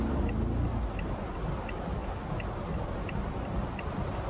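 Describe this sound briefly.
Heavy rain drumming on the roof and body of a Suzuki Jimny JB64, heard inside the cabin as a loud, dense hiss over a low road and engine rumble.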